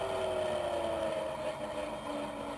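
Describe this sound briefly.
Caterham R400's engine heard from the open cockpit.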